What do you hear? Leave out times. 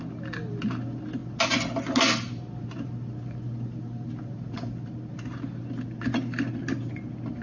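Hard plastic parts and wiring of an electric water boiler's base clicking and rattling as they are handled and fitted together by hand.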